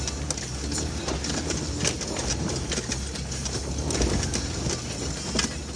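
Off-road vehicle crawling up a rocky track, heard from inside the cab: a steady low engine note with frequent knocks and rattles as the tyres and suspension work over rocks.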